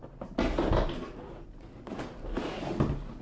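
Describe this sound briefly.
Large cardboard toy box being handled and opened on a tabletop.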